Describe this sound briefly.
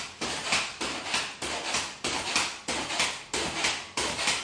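Pogo stick bouncing on a tiled floor.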